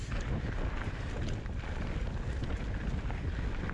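A mountain bike ridden fast down a dirt trail: wind buffeting the camera microphone over a steady low rumble of tyres rolling on dirt, with small ticks and rattles from the bike.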